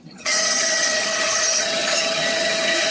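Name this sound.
nail gun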